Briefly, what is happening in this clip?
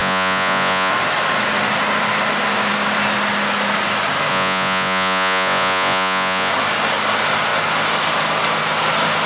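Caterpillar wheel loader's diesel engine running under load as it works a pile of wood chips and drives off with a full bucket.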